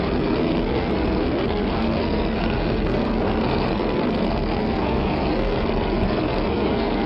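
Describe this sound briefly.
Staten Island Railway train running at speed, heard from inside the car: a steady, loud rumble and rush of the moving train with no breaks or changes.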